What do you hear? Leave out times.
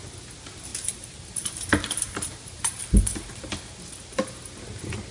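Bengal kittens pouncing on a feather wand toy over a tile floor: scattered light taps, scrabbles and clicks of paws and the toy, with light jingling, at irregular moments throughout.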